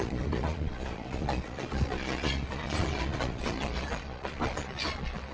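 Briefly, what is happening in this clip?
Passenger train cars rolling along the track: a steady deep rumble with frequent sharp clicks of the wheels running over the rails.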